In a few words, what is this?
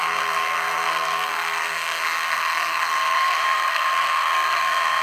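fire alarm horn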